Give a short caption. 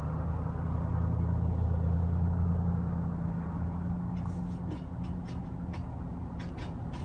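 Low, steady engine hum of vehicles in slow traffic, heard from inside a car.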